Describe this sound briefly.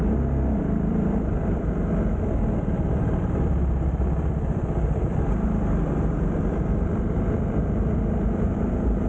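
TVS Apache RR 310's single-cylinder engine running while riding, its pitch drifting up and down as the revs change, over a steady rush of noise.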